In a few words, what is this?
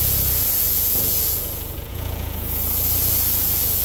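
gravel pouring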